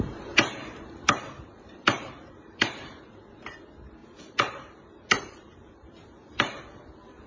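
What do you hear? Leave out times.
A heavy cleaver chopping cooked, bone-in meat on a thick round wooden chopping block.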